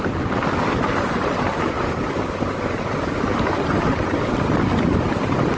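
Vehicle rolling along a wet dirt road: a steady rumble of tyre and road noise with wind on the microphone and a few light ticks.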